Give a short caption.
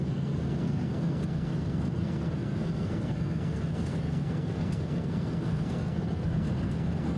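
Steady low cabin rumble of a Boeing 767-300 airliner on approach, from its jet engines and the airflow past the fuselage, heard from a window seat over the wing.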